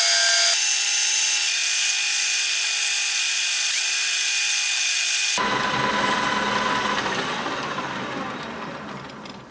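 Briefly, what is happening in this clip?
Metal lathe running with a parting blade cutting the spinning part: a steady machine whine over cutting noise that changes abruptly several times.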